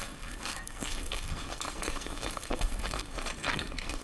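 Close-miked eating sounds of a hamburger being bitten and chewed: a dense run of short, sharp, wet clicks and soft crunches.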